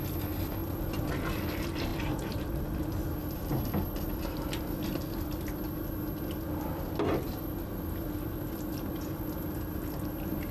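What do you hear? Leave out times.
A metal spoon and tongs clink and scrape against an enamelled cast-iron casserole as chicken and vegetables are stirred and turned in a thick creamy sauce.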